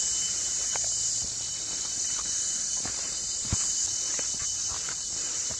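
Steady, high-pitched insect chorus with a thin whining tone under it, and scattered footsteps and snaps of plants as people climb through undergrowth.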